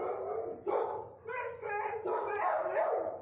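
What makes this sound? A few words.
dog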